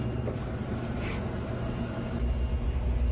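A steady low mechanical hum with a faint rushing haze over it, growing louder and heavier about two-thirds of the way through.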